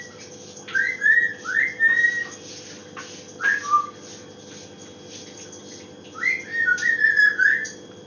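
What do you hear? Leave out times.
African grey parrot whistling short phrases of a few gliding notes each, in about five bursts separated by pauses, over a faint steady hum.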